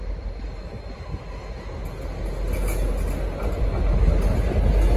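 V/Line N class diesel locomotive N475 pulling out and drawing near, its low engine sound growing louder over the last few seconds.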